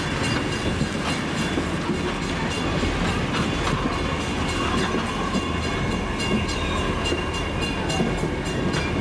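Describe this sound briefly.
Old steel passenger coaches of an excursion train rolling past at close range: a steady rumble of wheels on rail with clickety-clack over the rail joints.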